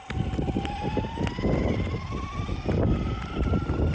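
ARRMA Senton 3S short-course RC car's brushless motor and drivetrain whining. The whine dips slightly at first, then rises steadily in pitch as the car picks up speed. Scattered sharp clicks and knocks come over a low rumble as the car runs over the ground.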